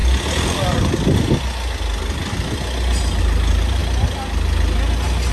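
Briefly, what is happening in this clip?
Mahindra Scorpio SUV's diesel engine running at low speed with a steady low rumble as the vehicle is driven slowly, with a few sharp clicks and people's voices over it.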